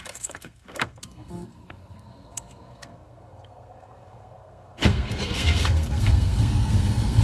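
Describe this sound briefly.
Chevy 4x4 van's engine on a cold start: a few clicks and rattles.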